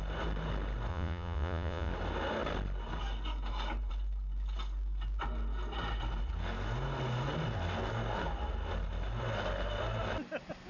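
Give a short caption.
Off-road racing buggy's engine heard from onboard, revving up and falling back again and again as it is driven hard, with heavy wind rumble on the microphone.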